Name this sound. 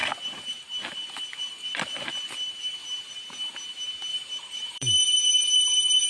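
digging tool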